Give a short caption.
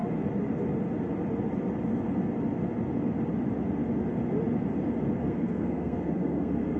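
Jet airliner cabin noise in flight, heard from a window seat over the wing: the steady, even noise of the engines and rushing airflow, with a faint steady high tone.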